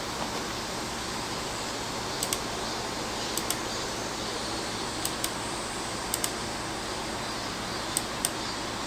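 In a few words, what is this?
computer mouse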